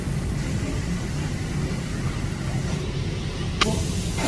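High-pressure gas wok burner running with a steady low rumble under a wok as strips are stir-fried in hot oil. A metal ladle clanks sharply against the wok about three and a half seconds in, followed by a couple of brief scrapes.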